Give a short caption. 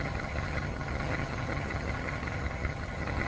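1982 Oldsmobile Delta 88's 350 diesel V8 idling steadily. It is heard first from inside the cabin with a strong low hum.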